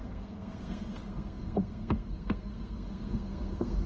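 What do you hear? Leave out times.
Scattered sharp clicks and knocks from handling a stainless-steel pot and a plastic oil bottle at the stove, over a steady low outdoor rumble.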